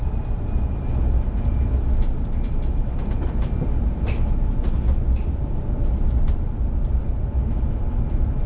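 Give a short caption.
Inside the cab of a VDL city bus on the move: a steady low rumble of engine and road noise, with frequent light clicks and rattles throughout.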